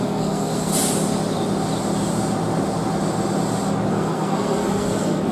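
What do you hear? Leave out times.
Keihan Main Line electric train at the station, a steady rumble throughout.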